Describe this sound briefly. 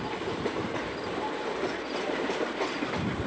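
Miniature steam train, a small steam locomotive pulling passenger cars, running past with a steady rhythmic clickety-clack of its wheels on the rails.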